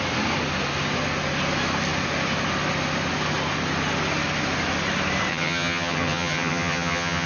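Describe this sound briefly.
T-55AM2 tank's V-55 twelve-cylinder diesel engine running steadily with a low, even hum, while its thermal smoke system turns injected fuel into a thick white smoke screen in the exhaust.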